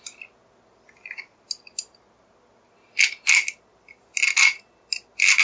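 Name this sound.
metal file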